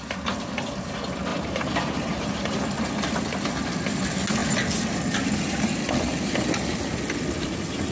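A 7¼-inch-gauge miniature train passing close by: a low running hum with the wheels clicking over the track, swelling toward the middle and easing off as the cars roll away.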